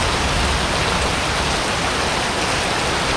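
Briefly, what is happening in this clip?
Steady rain pouring down in a thunderstorm.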